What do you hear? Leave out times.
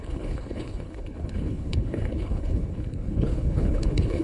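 Mountain bike descending a dirt trail: tyres rumbling over the ground and wind buffeting the microphone, with frequent short rattles and knocks from the bike over bumps. It grows steadily louder as the bike gathers speed.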